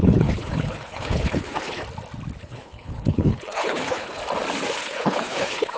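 Water sloshing and splashing around a person's legs as he wades through shallow lake water. The splashing turns louder and brighter about two-thirds of the way in.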